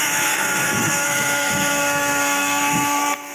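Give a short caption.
YS 56 glow engine with a Hatori tuned pipe, on a Synergy N5 radio-controlled helicopter, spooling up.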